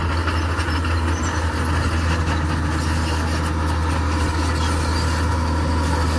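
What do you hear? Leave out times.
Komatsu bulldozer's diesel engine running steadily under work.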